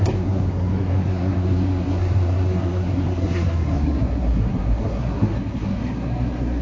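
A vehicle's engine runs steadily at speed, with road and wind noise, heard from inside the cab; the engine note drops lower about halfway through.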